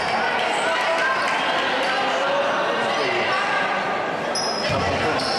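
Basketball court sounds in a large echoing hall: a ball bouncing on the hardwood floor, with a few low thuds, amid voices. Shoes squeak briefly on the floor near the end.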